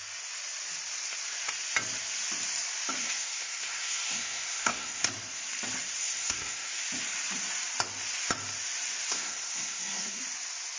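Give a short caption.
Chicken pieces and sliced onion sizzling in a stainless steel wok while a metal spatula stirs them.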